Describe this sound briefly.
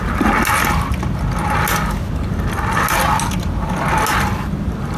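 1950s Japanese tin wind-up fighting-chickens toy, its clockwork mechanism running and the tin roosters clattering.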